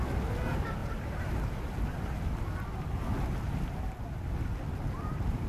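Jets of a ground-level splash fountain spraying and splashing onto wet paving, with wind rumbling on the microphone. Children's voices are faint in the background.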